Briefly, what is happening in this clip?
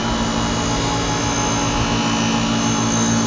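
Handheld electric power tool running steadily while abrading the rusty metal of an old shovel, a motor hum under a scraping grind.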